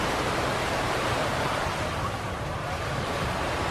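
Atlantic Ocean surf washing onto a beach: a steady rush of breaking waves.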